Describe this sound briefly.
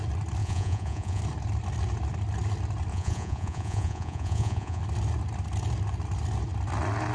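Drag-racing car engine running loud and steady.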